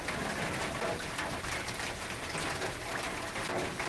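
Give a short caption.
Rain on a tin roof: a steady patter with single heavy drops striking the metal at irregular moments.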